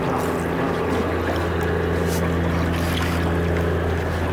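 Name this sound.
boat engine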